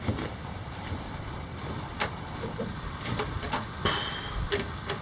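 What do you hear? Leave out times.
Scattered sharp clicks and snaps of a live wire sparking against the terminal of a brushed 36 V DC electric motor that gets current but will not spin.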